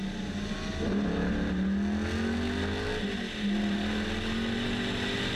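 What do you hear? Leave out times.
Sunbeam Tiger race car's Ford V8 engine running hard under load, its pitch climbing and dropping back with throttle and gear changes between longer steady stretches.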